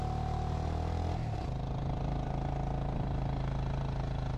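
Motor vehicle engine running steadily at a loud, constant level, its note changing about one and a half seconds in.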